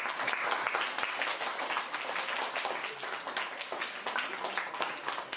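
Audience applauding: many hands clapping in a dense, irregular stream.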